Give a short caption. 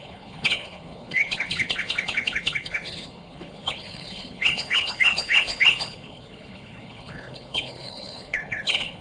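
Bird calls.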